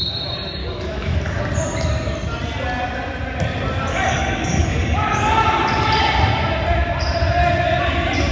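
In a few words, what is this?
referee whistle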